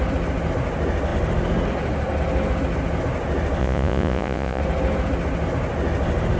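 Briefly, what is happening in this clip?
Heavy diesel truck engine idling steadily, an even low rumble.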